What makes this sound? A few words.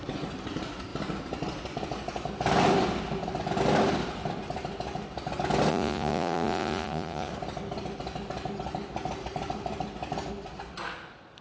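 motorcycle engine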